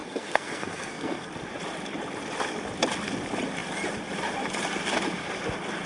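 Choppy water splashing and slapping against a small boat's hull, with a few sharp slaps standing out over a steady rush of water and wind.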